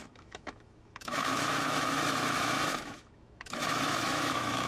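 Electric food processor pulsed twice, each run about two seconds of steady motor whirring, blending chimichurri herbs, garlic and vinegar. A few light clicks come just before the first run.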